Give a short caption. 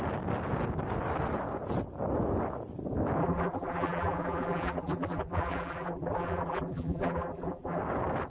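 Wind buffeting the microphone of a handheld action camera, mixed with a snowboard rushing through deep powder snow.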